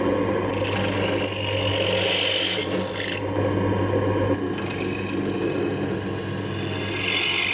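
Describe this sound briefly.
Benchtop drill press running steadily while its bit bores through a sheet-metal bracket, with scraping cutting noise and brief high squeals.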